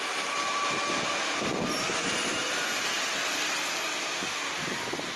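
CCC Labrie Automizer side-loading garbage truck driving off, its engine noise slowly fading with distance. There is a short, louder burst about one and a half seconds in.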